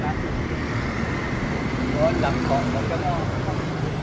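City street ambience: the steady rumble of passing road traffic, with indistinct voices of people nearby.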